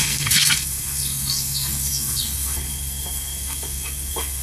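Small bird chirping: a quick run of short high chirps about a half to two seconds in, over a low steady hum, with a brief bump at the very start.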